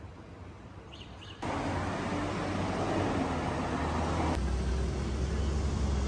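City street traffic: a steady rumble of cars passing. It gets suddenly louder about one and a half seconds in and heavier in the low end about four and a half seconds in.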